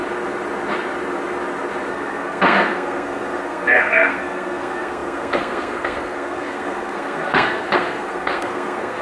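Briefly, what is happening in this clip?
Padded foam sparring sticks striking each other in a bout.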